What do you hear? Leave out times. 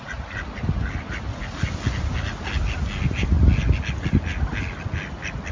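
Mallard ducks quacking: many short calls in quick series, over irregular low rumbling bumps.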